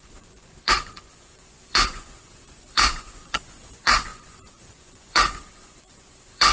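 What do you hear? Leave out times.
Axe blows striking the base of a tree trunk.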